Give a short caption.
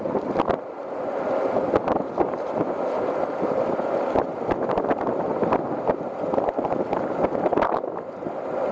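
Skateboard wheels rolling steadily on an asphalt path, a continuous grinding roll.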